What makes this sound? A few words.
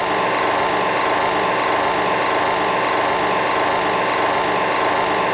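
buzzing noise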